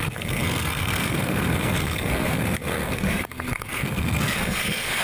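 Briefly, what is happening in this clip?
Loud, steady rush of wind over the camera microphone in skydiving freefall.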